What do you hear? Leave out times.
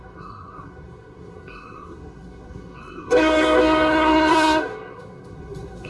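GE B23-7 diesel locomotive sounding its Nathan K3LA three-chime air horn for a grade crossing: four blasts.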